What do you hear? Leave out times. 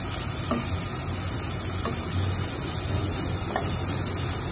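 Broccoli and garlic sizzling in hot oil in a nonstick pot, with a steady hiss, while a slotted spatula stirs them, scraping and tapping against the pan now and then.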